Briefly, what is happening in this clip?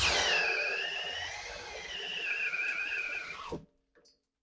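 RIDGID 18V Octane hammer drill running at top speed, boring a 1 1/4 inch spade bit into a 4x4 timber.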